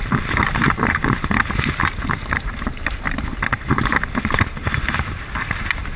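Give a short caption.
Water lapping and splashing against shoreline rocks, with many irregular clicks and rustles from handling close to the microphone.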